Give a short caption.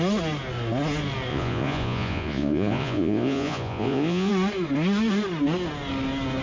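KTM two-stroke dirt bike engine being ridden on a trail.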